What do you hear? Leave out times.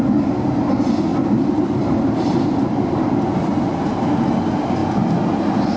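Rome Metro Line C train running at speed through a tunnel, heard from inside the front car: a steady rumble of wheels on rail.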